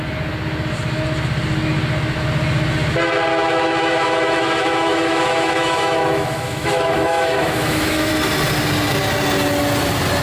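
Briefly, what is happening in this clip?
A freight locomotive's multi-tone air horn sounds a series of long and short blasts for a grade crossing over a rising rumble of the approaching train.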